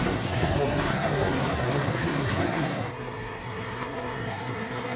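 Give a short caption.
Helicopter engine and rotor noise heard from inside the cabin: a steady, loud mechanical rush with a fast regular pulse.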